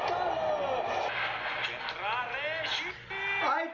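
Mainly speech: an excited man's voice rising and falling in pitch, over the steady background crowd noise of a televised football match.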